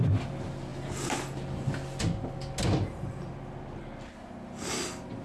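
Steady low machinery hum of a ship's interior, with two loud thumps about two and a half seconds apart and a few lighter knocks. A short rushing noise comes about four and a half seconds in.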